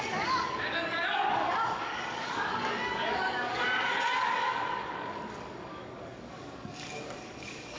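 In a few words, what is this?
crowd voices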